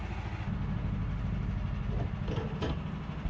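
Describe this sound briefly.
Woodland Mills portable bandsaw mill's gas engine running steadily.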